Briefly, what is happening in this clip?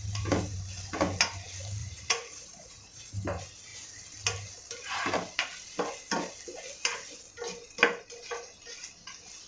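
Chopped onions and tomatoes sizzling in oil in a pan, stirred with a black spoon.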